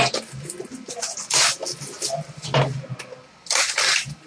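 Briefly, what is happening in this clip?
Irregular sharp clicks and short scraping rasps of a sealed trading-card pack being slit open with a small knife and handled, about a dozen in all, with quiet gaps between.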